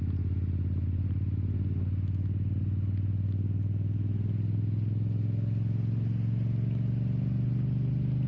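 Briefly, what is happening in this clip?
Yamaha MT-07's parallel-twin engine running at low, steady revs while riding on a wet road.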